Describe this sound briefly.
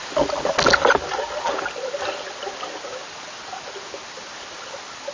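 Sharp knocks and clicks picked up through a waterproof camera housing underwater as the rig shifts.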